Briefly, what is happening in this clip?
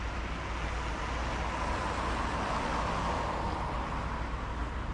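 City street traffic noise with a steady low rumble.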